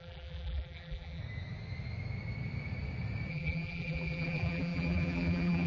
The track was recorded at one of the last visits of a soviet Tupolev TU-154M to Prague-Ruzyne airport. The plane was owned by Slovakia Government at that time. By Dec 31, 2017 the aircraft, which was the last active Tupolev TU-154 in EU at all, has been retired. After that the plane was not wrecked luckily, but went to aviation museum of Kosice, Slovakia :-) For recording I used a Canon EOS 6D with a mounted Sennheiser MK-400 (mono) mic.